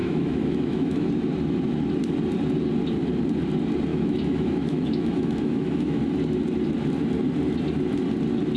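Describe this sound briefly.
Steady low roar of a commercial gas wok stove's high-pressure burners.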